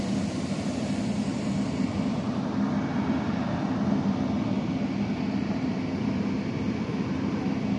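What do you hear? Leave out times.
Amtrak Crescent passenger train running past close by: a loud, steady rumble of the train rolling on the rails.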